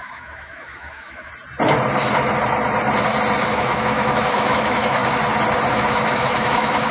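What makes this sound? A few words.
lathe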